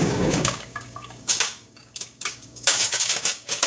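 Kitchen handling at a counter: a short swirl of liquid at first, then cups and utensils clinking and clattering a few times.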